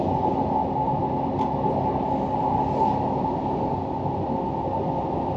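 Steady running noise of the E261-series Saphir Odoriko train heard inside the passenger cabin, with a couple of faint clicks as a window blind is slid up.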